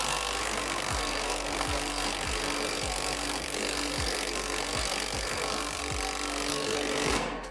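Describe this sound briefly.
Cordless drill driving a bolt through a steel bracket while the nut is held with a wrench. It gives a short burst.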